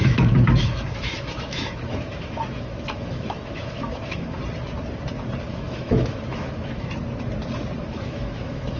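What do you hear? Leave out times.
A metal ladle stirring and scraping sha cha sauce in a large iron wok over a steady background noise, with sharp clinks of ladle against wok now and then.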